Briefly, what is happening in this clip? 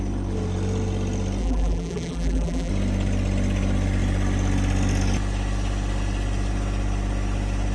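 John Deere sub-compact tractor's diesel engine running steadily while its front loader lifts and carries a log.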